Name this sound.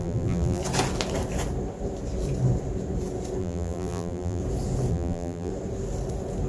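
ribbon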